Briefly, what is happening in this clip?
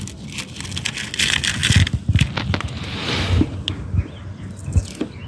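Masking tape being peeled off a freshly spray-painted car body.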